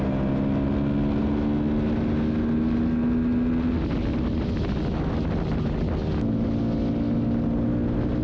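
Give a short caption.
Yamaha sport bike's engine pulling under acceleration.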